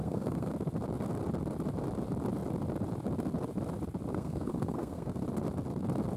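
Steady low rumble of strong thunderstorm wind and wet-road driving noise, heard from inside a moving car.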